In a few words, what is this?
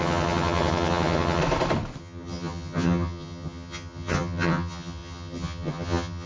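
sewing machine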